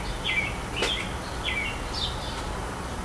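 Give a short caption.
Birds chirping in short, falling chirps that come a few at a time in loose groups, over a steady low hum.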